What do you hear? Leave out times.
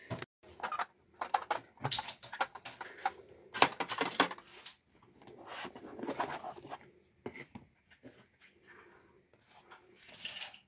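Clicks, knocks and rustles of pastel boxes being handled on a table: a metal tin with foam trays, cardboard and plastic pastel boxes and a foam-lined case being opened, shifted and set down, in short irregular bursts.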